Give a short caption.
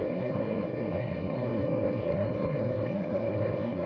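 A 75 mm Mobula 7 micro FPV whoop drone in steady flight: its small brushless motors and ducted propellers make a continuous high whine, with the pitch drifting slightly as the throttle changes, over a steady rushing hiss.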